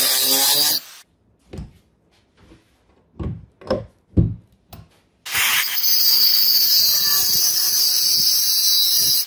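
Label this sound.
angle grinder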